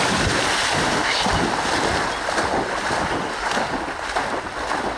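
A dog plunging into a shallow creek and bounding through the water, with continuous heavy splashing that is loudest as it jumps in and slowly eases off.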